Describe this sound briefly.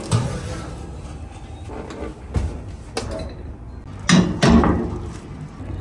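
Kitchen clatter.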